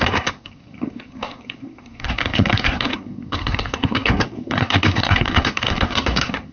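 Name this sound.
keyboard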